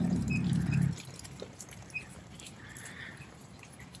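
A steady hiss with a low hum that cuts off abruptly about a second in, then a few faint, short, high chirps of small birds, spaced a second or so apart.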